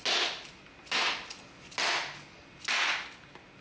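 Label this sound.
glove pocket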